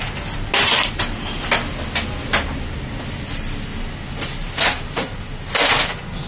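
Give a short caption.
Plastic parts of a Xerox WorkCentre colour copier being handled and set down.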